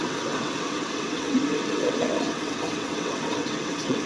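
Bathroom faucet running steadily into the sink, water splashing as a bottle cap is rinsed under it.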